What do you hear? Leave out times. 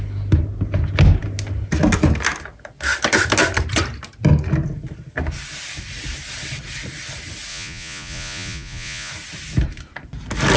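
Microfibre cloth rubbing and wiping over a laptop lid and a computer keyboard in repeated strokes, with short clicks and knocks as the devices are handled.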